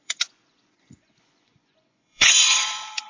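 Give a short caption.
Ruger Single-Six .22 single-action revolver: the hammer is cocked with two quick clicks.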